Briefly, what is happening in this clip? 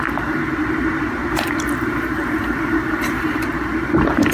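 Dried Chinese herbs being dropped into a ceramic double-boil pot of water, making about four short soft plops and knocks over a steady low hum.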